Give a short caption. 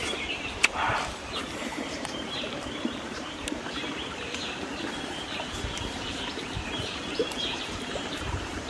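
Forest ambience with birds chirping steadily in the background, and a few brief rustles and clicks now and then.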